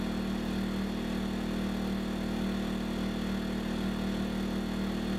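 WEN 2000-watt inverter generator's small four-stroke engine running at a steady speed with no load connected, warming up after its first start. It makes an even, unchanging drone.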